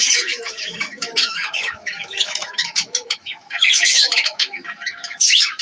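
A flock of budgerigars chirping and chattering: a dense run of short, high chirps, with louder flurries at the start, about three and a half seconds in, and near the end.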